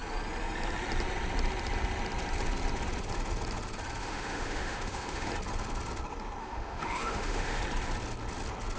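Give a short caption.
Traxxas X-Maxx RC monster truck's brushless electric motor and drivetrain whining, the pitch rising each time it accelerates, over a steady rumble of tyres and chassis on a rough dirt track.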